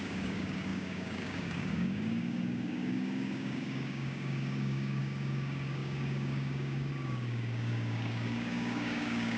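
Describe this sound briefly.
Leopard 2A6A3 main battle tank's MTU MB 873 V12 twin-turbo diesel engine revving up and down repeatedly as the tank drives through deep mud.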